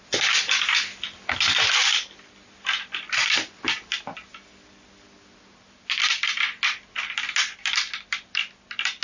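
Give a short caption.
Old rusty iron golf clubs being polished and handled by hand.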